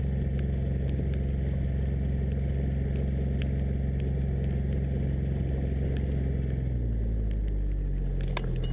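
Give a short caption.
John Deere Gator 855D's three-cylinder diesel engine running steadily as the vehicle drives, heard from beside the front-left wheel.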